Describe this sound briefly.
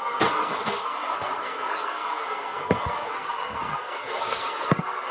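Toy RC monster truck's electric motor and gears whirring steadily, with a few short knocks.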